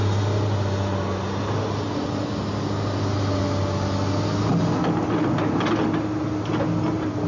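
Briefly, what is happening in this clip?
Komatsu PC290LC crawler excavator's diesel engine and hydraulics running under load while digging. The engine note shifts up and down in pitch a few times, and the steel bucket gives scraping knocks in the dirt and rubble at intervals.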